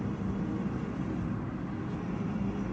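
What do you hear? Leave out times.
Steady road and engine noise heard inside the cabin of a car driving at highway speed, a continuous low rumble with a faint hum.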